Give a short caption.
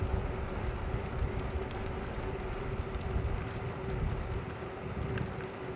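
Bicycle riding along a paved street, heard close to the bike: steady rolling noise with a steady hum and scattered clicks and rattles.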